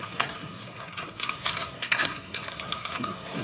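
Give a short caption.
Light clicks and rustling from a blue plastic electrical box and Romex cable being handled, as the cable is pushed in through the box. A faint steady low hum runs underneath.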